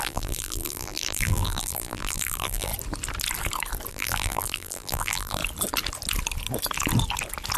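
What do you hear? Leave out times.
Close-miked chewing gum: a steady run of wet smacking and sharp snapping clicks, with a few low thuds.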